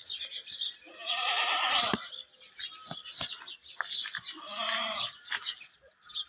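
A goat bleats twice: a long, wavering bleat about a second in and a shorter one about four and a half seconds in, over birds chirping. A sharp click just after the first bleat is the loudest sound.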